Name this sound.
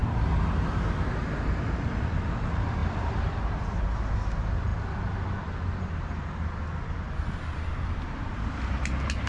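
rumble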